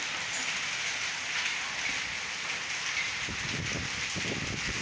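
A storm of heavy rain and hail pelting down, a steady loud hiss. From about three seconds in, a run of irregular dull knocks joins it.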